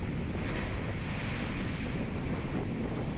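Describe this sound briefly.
Wind and road noise from a moving car, a loud steady rush with wind buffeting the microphone.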